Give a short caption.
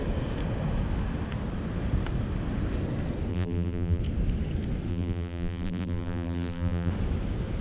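Wind buffeting the microphone in a steady low rumble, with a few faint clicks of shells being picked through by hand.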